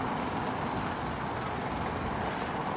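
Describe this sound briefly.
Steady street traffic noise from cars and a truck, an even rumble and hiss with no single event standing out.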